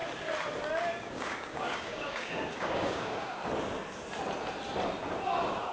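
Spectators shouting and calling out, several voices in a hall, too ragged to make out words.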